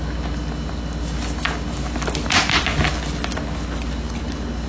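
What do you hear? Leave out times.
Yorkshire terrier puppy moving about on a hard floor: scattered light clicks and taps of claws.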